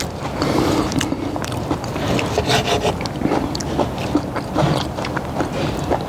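Chewing steak, mixed with the scrape of a knife cutting cooked ribeye on a wooden board and the clicks of metal tongs picking up pieces.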